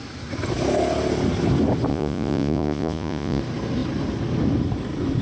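Road traffic with wind rumbling on the microphone, and motor scooters running close by.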